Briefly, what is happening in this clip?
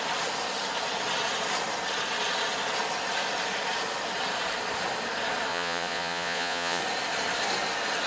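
Rebuilt Bulleid Battle of Britain class Pacific steam locomotive 34053 pulling slowly away with a train, a steady hiss of steam from around its front end, growing slightly louder as it comes closer.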